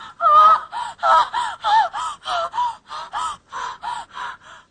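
A woman gasping in distress: a rapid run of short, voiced gasping breaths, about three a second, growing fainter toward the end.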